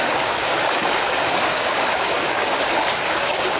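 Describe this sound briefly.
Steady rushing of a fast, shallow trout stream running over a rocky riffle.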